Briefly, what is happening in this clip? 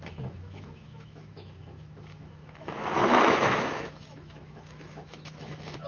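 Light clicks and rustling of plastic seedling trays being handled and stacked.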